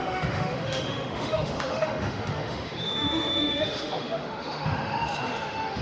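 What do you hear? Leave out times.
A ball bouncing on a wooden sports-hall floor, with players' voices throughout and the echo of a large hall.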